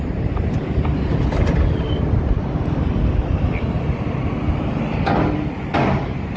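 Steady low rumble of a truck-mounted concrete pump's engine running, with three short, loud bangs about two-thirds of the way through, roughly half a second apart.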